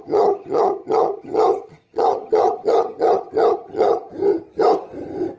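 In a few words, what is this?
dog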